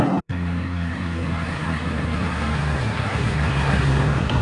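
Team support car driving slowly behind a time-trial cyclist, its engine and tyres making a steady low hum. The sound cuts out abruptly about half a second in, then resumes.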